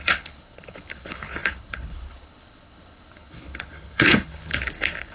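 Clear plastic doll packaging crackling and snapping as it is handled and cut with scissors: scattered sharp snaps with soft crinkling between, a lull of about a second near the middle, and the loudest snap a little under four and a half seconds in.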